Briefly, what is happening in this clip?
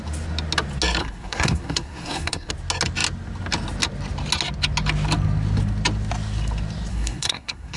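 Steel combination spanner clinking and scraping on bolt heads and a metal mounting bracket: a run of irregular sharp metallic clicks.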